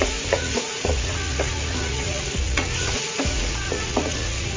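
Minced garlic sizzling in hot oil in a nonstick frying pan while a wooden spatula stirs it, scraping and tapping against the pan at irregular moments. The garlic is being sautéed until lightly browned.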